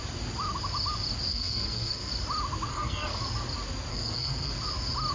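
Insects trilling steadily in a high, pulsing drone, with a bird calling short groups of a few notes every two seconds or so. A single sharp click comes near the end.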